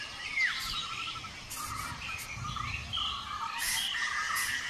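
Birds chirping and calling, with a falling whistle about half a second in and scattered short chirps after it.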